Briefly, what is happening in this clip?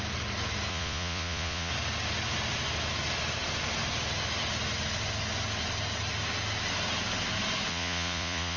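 BMW F800R's 798 cc parallel-twin engine idling steadily.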